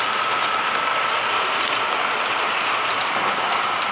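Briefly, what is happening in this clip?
HO scale model train running on the track: a steady whine over a rolling noise with faint ticks.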